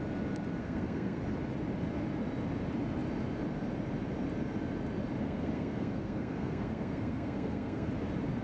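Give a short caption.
Steady cabin noise inside an Airbus A321-200 airliner in flight: engine and airflow noise, with a faint high tone that wavers slightly.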